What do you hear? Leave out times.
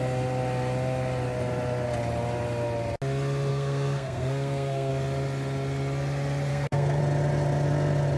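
Snowmobile engine running, its pitch rising and falling as the throttle is opened and eased.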